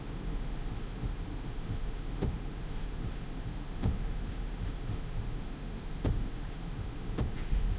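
Computer mouse button clicking: single sharp clicks one to two seconds apart, about five in all, over a low steady hum.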